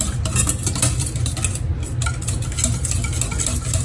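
Wire whisk beating a mustard-based sauce in a stainless steel mixing bowl: rapid, irregular clicking and tapping of the wires against the bowl, with one sharper click about a second in.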